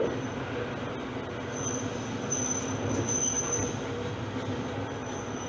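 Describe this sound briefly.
Shimabara Railway diesel railcar heard from inside the cabin, running steadily as it slows for a station stop.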